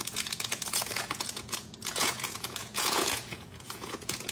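Foil wrapper of a Panini Prizm football card pack crinkling and tearing as it is ripped open by hand, with louder crackles about two and three seconds in.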